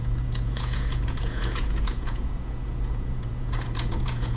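Irregular keystrokes on a computer keyboard as a web address is typed in, over a steady low hum.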